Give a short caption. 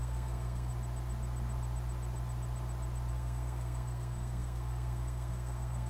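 Steady low hum with a hiss and a faint thin high tone, unchanging throughout; no other sound.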